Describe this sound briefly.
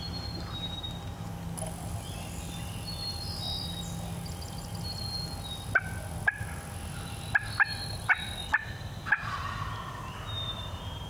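Wild turkey calling.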